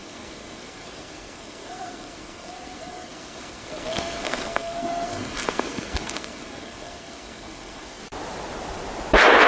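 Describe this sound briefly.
A volley of about five or six gunshots from hunting guns during a moose drive, each shot rolling away in a long echo.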